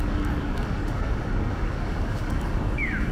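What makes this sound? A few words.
traffic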